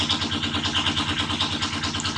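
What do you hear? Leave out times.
A small engine idling steadily, with a fast even pulse, and a few faint clicks over it.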